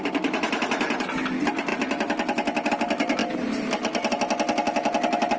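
Hydraulic rock breaker on a JCB 3DX backhoe loader hammering its chisel into rock, a rapid, steady run of blows at about ten a second.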